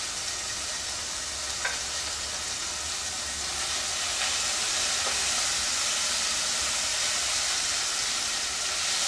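Mixed fruit sizzling as it sautés in hot ghee and oil in a pressure cooker, a steady hiss, with a silicone spatula stirring the pieces and a few faint clicks against the pot.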